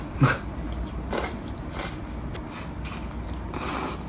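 Someone eating cold mentaiko udon with chopsticks. Two sharp clicks of the chopsticks against the bowl come at the start, then soft, wet mixing and slurping noises come every second or so.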